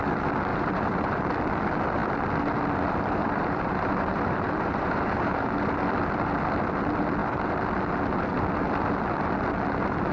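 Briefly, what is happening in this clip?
Rain falling on an umbrella, heard from beneath it: a dense, steady patter, very noisy.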